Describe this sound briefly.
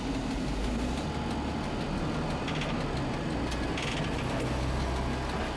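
1960 Bern standard streetcar running on street track, with steady wheel-and-rail rumble.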